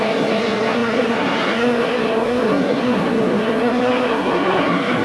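Steady electrical hum and buzz of laboratory machinery, with tones that waver slowly up and down.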